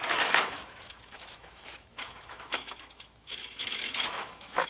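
Rustling and light clinks of a wooden gate being unfastened by hand, its rope tie worked loose and the gate handled, with scattered clicks and a burst of handling noise in the first second.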